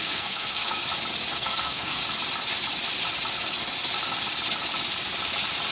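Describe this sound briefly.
Pressure canner at full pressure with steam hissing steadily out past the weight regulator on its lid, a really loud, even hiss with a faint steady whistle-like tone in it.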